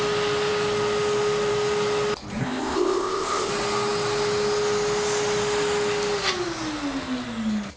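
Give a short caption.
Vacuum cleaner running with a steady whine, its hose nozzle sucking coffee grounds out of an electric coffee grinder's outlet chute.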